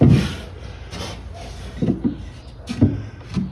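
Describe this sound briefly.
A wooden strip knocking and scraping against the fiberglassed inside of a dinghy hull and a wooden template as it is fitted into place: about nine sharp, irregular knocks with rubbing between them.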